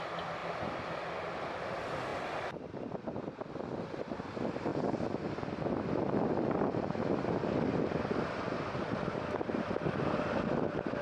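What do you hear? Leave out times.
GE GEnx-1B turbofans of a Boeing 787-9 running at high power as the airliner rolls down the runway, a broad steady rush of jet noise.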